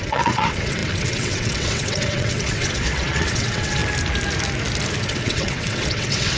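Creamy vegetable sauce simmering in a pan, a soft steady bubbling patter. About half a second in, three sharp clicks.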